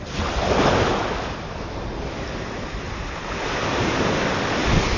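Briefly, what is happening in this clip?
Ocean surf breaking and washing up the beach, with wind on the microphone.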